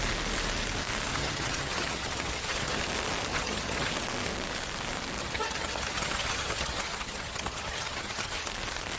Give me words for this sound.
umbrella under rain
Bruit des gouttes d'eau frappant un parapluie. « Demandez à un Basque pourquoi il pleut, il vous répondra : il ne pleut pas, il est vert !
Les commentaires sont aussi les bienvenus :-)
Sound of raindrops hitting an umbrella.
Want to support this sound project?
Many many thanks